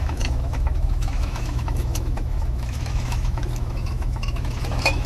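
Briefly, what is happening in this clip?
Daytona low-profile floor jack being pumped by its handle to lift a car: rhythmic mechanical clicking over a steady low hum.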